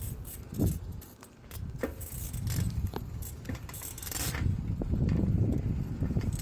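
Street cruiser bicycle rolling along pavement: a low, uneven rumble of wind and tyre noise with frequent light metallic rattles and clicks from the bike.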